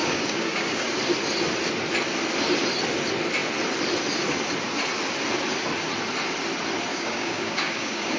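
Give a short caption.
Wire mesh panel welding machine running.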